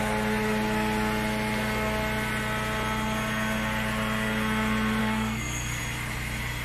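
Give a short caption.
Concrete pump truck's diesel engine running steadily under load while concrete is pumped through the boom hose.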